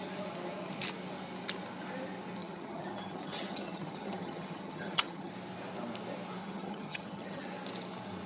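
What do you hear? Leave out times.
Goose barnacles being broken and peeled apart by hand: scattered sharp clicks and cracks of the shell plates.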